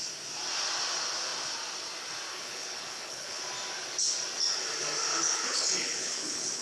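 Basketball game on a TV: athletes' sneakers squeaking on the court several times near the middle, over a faint broadcast voice.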